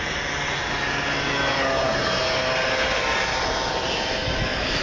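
Road traffic passing close by, a motor vehicle's engine sound swelling about two seconds in and then easing, over a steady rushing noise.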